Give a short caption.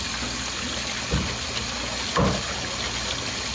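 Tap water running steadily into a plastic basin while fish fillets are rinsed by hand.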